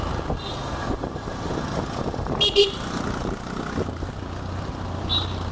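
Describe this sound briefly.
Town road traffic heard while riding: steady engine and road noise, with several short, high-pitched horn toots.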